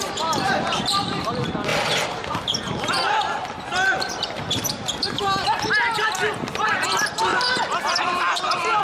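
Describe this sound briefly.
Basketball game: a ball bouncing on the hard court with sharp knocks throughout, among players' and onlookers' shouts and talk.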